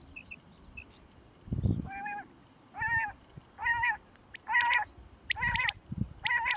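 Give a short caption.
Common quail calling.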